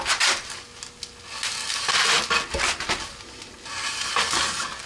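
Gloved hands rubbing and scraping against a rocket nose cone and coupler tube, with a marker drawn along the tube, in several uneven bursts.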